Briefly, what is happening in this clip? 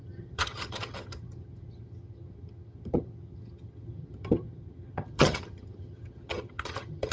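Raw marinated chicken wings being placed by hand into a paper-lined air fryer basket: scattered soft taps and clicks.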